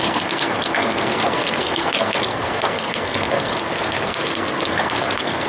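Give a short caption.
Heavy rain falling steadily, a dense hiss of drops hitting the ground with sharper individual drop ticks scattered throughout.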